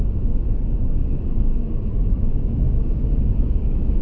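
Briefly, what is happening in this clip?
Steady low road rumble of a car driving through a highway road tunnel: tyre and engine noise that holds even, with no sudden events.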